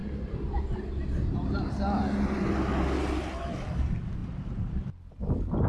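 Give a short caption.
Wind buffeting a bike-mounted camera's microphone over the rumble of bicycle tyres rolling on a towpath. There are several strong gusts early on.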